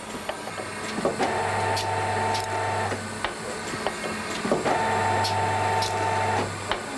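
Automated ballpoint-pen assembly machine at work: scattered mechanical clicks, and two whirring motor runs of about a second and a half to two seconds each. The sound changes to a low rumble near the end.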